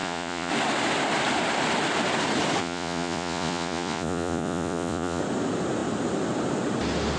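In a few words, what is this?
river rapids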